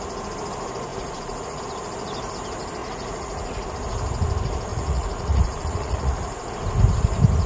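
Steady high-pitched trilling of a chorus of singing insects, with a fast, even pulse. Low rumbling bursts come in about halfway through and again near the end.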